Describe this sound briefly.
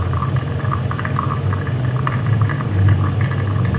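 Hot water from a gooseneck kettle pouring in a thin stream onto wet coffee grounds in a V60 dripper, a soft bubbling trickle, poured on and off as a pulse pour of the brew. A low steady hum runs underneath.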